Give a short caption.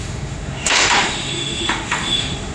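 Carrom striker flicked across the board.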